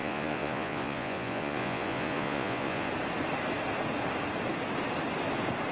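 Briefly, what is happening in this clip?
Salto Grande, a large waterfall on the Paine River, pouring over a rock ledge: a loud, steady rush of falling water.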